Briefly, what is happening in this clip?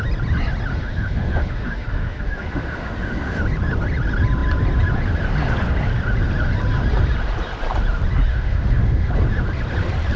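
Wind buffeting the microphone as a low rumble.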